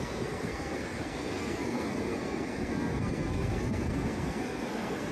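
Ocean surf breaking and washing up on a sandy beach, a steady rush of waves, with wind buffeting the microphone in low gusts that swell about three and a half seconds in.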